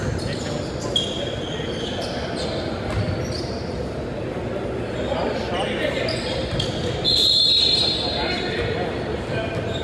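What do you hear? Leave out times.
Basketball game in an echoing gym: a ball bouncing on the hardwood floor and players' voices calling out. A few short, shrill blasts of a referee's whistle stand out.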